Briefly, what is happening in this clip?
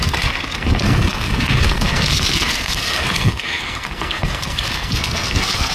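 Downhill mountain bike clattering over a rough, rocky trail at speed: a dense, uneven run of knocks and rattles from the frame, chain and tyres, with wind rumbling on the camera's microphone.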